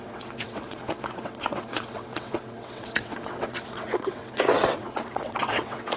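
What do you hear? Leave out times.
Close-miked chewing of spicy braised goat-head meat, with a steady run of wet mouth clicks and lip smacks.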